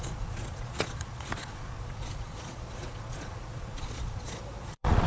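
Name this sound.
hand hoe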